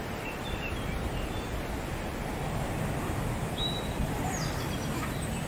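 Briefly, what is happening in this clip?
Small birds chirping now and then, in short high notes, over a steady outdoor background noise.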